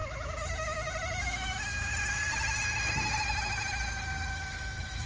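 Small radio-controlled nano hydroplane model boat on a speed run: its little motor gives a high, wavering whine that rises slightly in pitch. The whine grows louder to a peak about three seconds in as the boat passes, then fades.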